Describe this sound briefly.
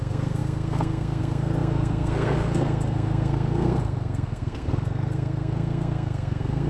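An engine running under way, its pitch rising and falling as it speeds up and eases off, over a rushing noise.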